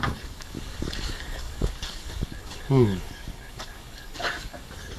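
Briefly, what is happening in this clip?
1948 Bedford six-cylinder engine turned over on the starter motor after 15 to 20 years of sitting.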